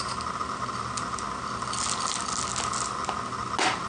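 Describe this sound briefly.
Dry rice-and-seasoning mix rattling and rustling in a ceramic bowl and pouring into a cup, with small clinks and knocks of the bowl against the cup. It comes in short scattered bursts.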